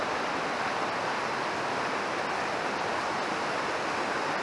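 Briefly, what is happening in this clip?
Fast mountain river rushing through whitewater rapids over rocks: a steady, unbroken wash of water noise.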